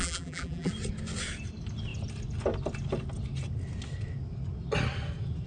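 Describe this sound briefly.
Scattered knocks and clunks from a 2004 Ford Focus's front suspension as the hub, rotor and steering knuckle are rocked by hand.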